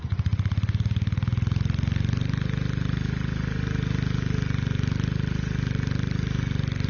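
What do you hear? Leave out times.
Lister diesel engine of a Power Pony garden tractor running under load while it tows a ride-on mower.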